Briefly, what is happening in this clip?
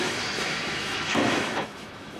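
Knocks and clanks of a bare aluminium BMW 507 body shell being handled and lifted off its wheeled dolly.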